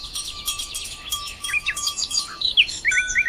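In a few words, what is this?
cow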